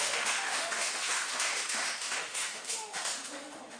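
A small audience clapping, with laughter and voices mixed in; the clapping thins out near the end.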